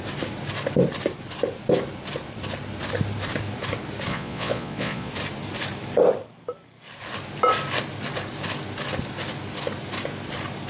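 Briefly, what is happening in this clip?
Cooked glutinous rice being pounded in a rice cooker's inner pot with a bottle.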